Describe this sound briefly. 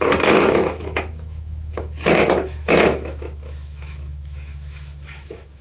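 Coiled-spring door stop flicked by a baby's hand, giving five sharp twangs.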